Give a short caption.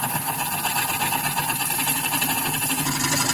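Needle file rasping against the cast metal body of a 1930s Rain King sprinkler in quick back-and-forth strokes.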